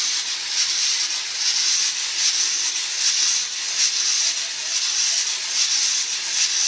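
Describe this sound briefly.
Coffee beans tumbling and rustling inside a hand-cranked drum roaster turned over a wood fire, a steady hiss that swells slightly with each turn of the crank.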